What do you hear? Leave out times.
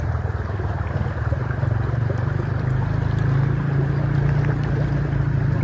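Shallow creek water running and trickling over stones.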